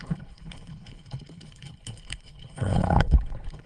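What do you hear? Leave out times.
Underwater ambience picked up by a diver's camera: a faint steady hiss with scattered clicks and knocks.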